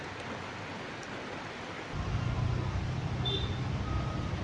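Heavy rain falling, a steady noisy hiss. About two seconds in, a low rumble joins it.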